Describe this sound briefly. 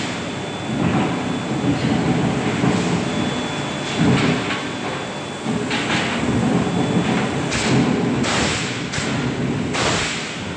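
Hot forging shop at work: a large forging press shaping red-hot steel.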